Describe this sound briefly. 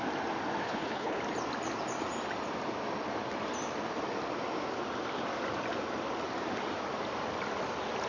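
Steady rushing of flowing river water.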